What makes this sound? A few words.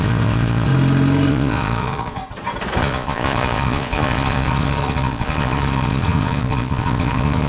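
car engine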